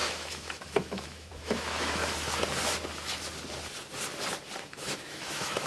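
Rustling and handling noises of a slippery fabric hoist sling being moved and slid into place, with scattered light knocks.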